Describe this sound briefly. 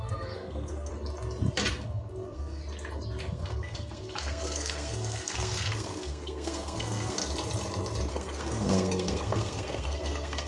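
Water trickling and dripping as freshly boiled cassava leaves drain in a woven bamboo basket, a steady wet run with a low hum beneath it and a couple of light knocks.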